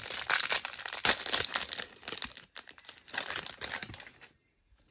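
Clear plastic wrapper of a Select basketball card pack crinkling as it is pulled off the stack of cards, busiest in the first two seconds and dying away about four seconds in.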